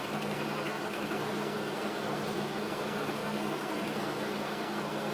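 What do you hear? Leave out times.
Logan metal lathe running under power while its carbide tool takes a cut in the part turning in the chuck: a steady machine hum and cutting noise.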